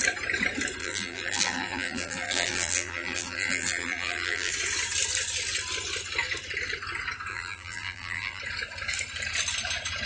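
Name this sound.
seed drill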